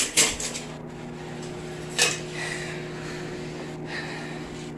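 Microwave oven starting up after a click about half a second in, then running with a steady low electrical hum; a light clack about two seconds in.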